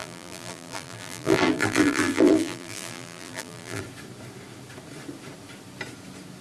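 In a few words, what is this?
scraper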